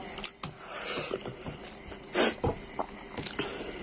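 A person chewing a mouthful of rice by hand-eating, with small wet mouth clicks and smacks and the squish of fingers working rice on a steel plate. There is one louder wet smack about two and a half seconds in.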